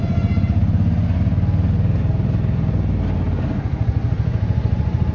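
Auto-rickshaw's small engine running under way, a rapid, steady low chugging heard from inside the open cabin, easing slightly about three and a half seconds in.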